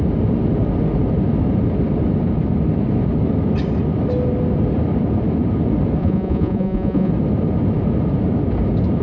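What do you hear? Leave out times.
Cabin noise of an Airbus A320 climbing out at takeoff power, heard from a seat over the wing. The engines and the rushing airflow make a loud, steady, deep noise, with faint steady engine tones above it.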